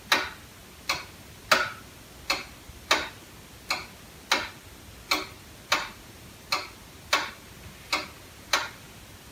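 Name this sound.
cuckoo clock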